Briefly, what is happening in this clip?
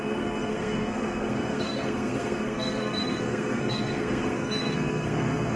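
Short high key-press beeps from a photocopier's touchscreen panel as its settings buttons are tapped, about eight of them at uneven intervals, over a steady low hum.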